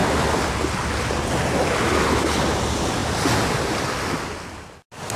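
Small waves washing onto a sandy shore, with wind buffeting the microphone. The sound fades out near the end.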